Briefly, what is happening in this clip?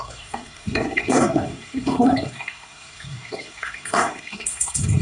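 Chicken and potatoes simmering in paprika sauce, with small bubbles popping and ticking.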